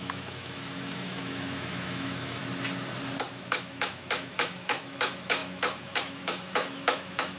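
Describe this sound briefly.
Hand tool working metal battery terminal clamps onto the posts of a lead-acid battery.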